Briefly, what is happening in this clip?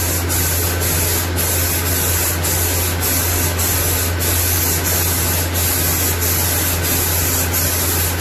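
Aerosol can of Rust-Oleum Peel Coat hissing as a coat is sprayed on in passes.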